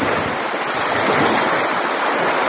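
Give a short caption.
Small waves washing up on a sandy beach.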